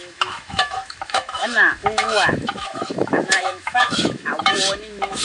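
A wooden stirring stick turning akple dough in an aluminium pot, with irregular knocks and scrapes of wood against the pot.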